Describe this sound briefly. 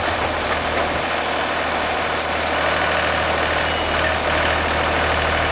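Engine of an SRS Finlay BSM 412 mobile strapping machine running steadily. A high beeping comes and goes over it at times.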